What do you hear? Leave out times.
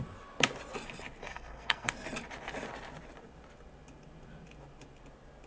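Scattered light clicks and handling noise from hands working wires inside a plastic case.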